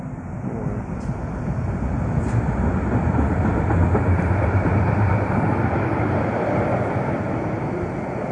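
A DVG tram running past along an underground platform: its rumble builds as it approaches, is loudest as it passes close by about halfway through, then fades as it pulls away down the tunnel.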